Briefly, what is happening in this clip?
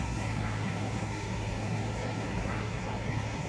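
Steady mechanical hum over a noisy background, with a few faint short high beeps scattered through it.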